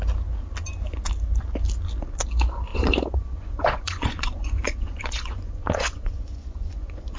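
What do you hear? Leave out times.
Close-miked biting and chewing of soft raisin sachima (Chinese fried-dough puffed cake), with many small sticky crackles and clicks, over a steady low hum.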